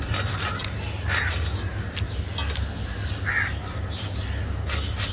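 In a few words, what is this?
crow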